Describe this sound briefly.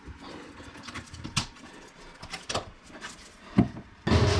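Two loud, rapid clicking buzzes.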